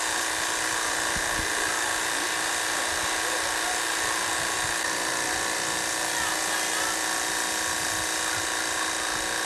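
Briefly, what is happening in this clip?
Electric washer pump running with a steady, multi-toned whine while its spray wand hisses water onto an air-conditioner outdoor unit's condenser coil.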